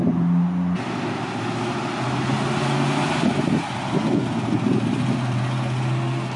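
Classic early-1970s Ford Mustang's engine running with a low, steady note as the car rolls slowly past, over a steady hiss; the note drops in pitch near the end as it eases off.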